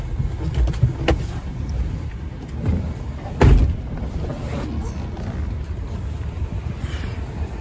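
A pickup truck's cab door shuts with a single heavy thump about three and a half seconds in, over a low steady rumble and a few lighter knocks.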